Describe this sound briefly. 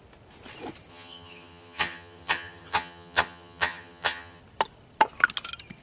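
A survival knife chopping into and splitting a stick of wood to make a bow-drill spindle.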